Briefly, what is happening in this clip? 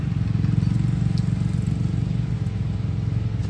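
Small 110 cc single-cylinder four-stroke engine of a kids' four-wheeler ATV running steadily as it is ridden.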